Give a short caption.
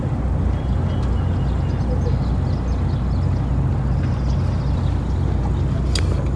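Boat's engine running steadily at low speed, a low even hum.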